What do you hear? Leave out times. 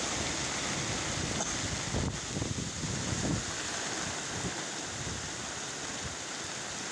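Heavy tropical downpour with wind: a steady dense rush of rain.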